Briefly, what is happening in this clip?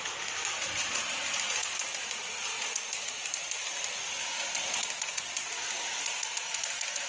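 Greenmax N-gauge model of a Tobu 50050 series electric train running along the track: a steady hiss with rapid, irregular clicking, getting a little louder as it goes.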